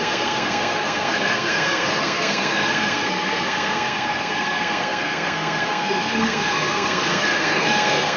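Handheld hair dryer blowing: a steady rush of air with a thin whine, dropping a little in level about seven and a half seconds in.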